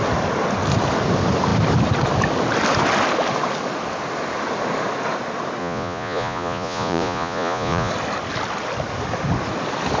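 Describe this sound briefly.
Wind blowing across a phone microphone, with small waves washing gently on the sand.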